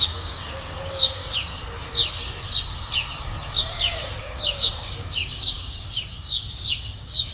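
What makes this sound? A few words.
bird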